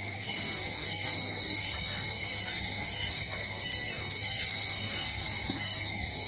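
Steady high-pitched insect chorus, with a low hum beneath and a few faint clicks about halfway through.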